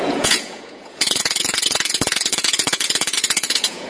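Hand-spun wooden ratchet rattle: one click, a short pause, then a fast run of clacks for nearly three seconds as it is swung round.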